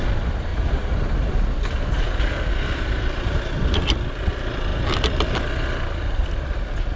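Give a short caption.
Motorcycle being ridden: a steady mix of engine and road noise under heavy wind rumble on the microphone, with a few sharp clicks and rattles.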